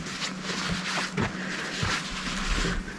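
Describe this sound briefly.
Scattered rustles and light knocks from hands working a tent's guy line and fabric.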